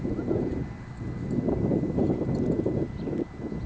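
Low, uneven rumble of a distant CSX freight train approaching, led by a GE Dash 8 wide-cab diesel locomotive, mixed with wind noise on the microphone.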